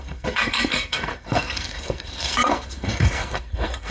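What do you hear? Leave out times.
Metal tools and parts clinking and clanking irregularly.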